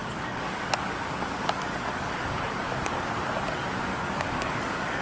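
Steady outdoor background hiss with a few faint, sharp clicks, the loudest about half a second in and another near one and a half seconds in.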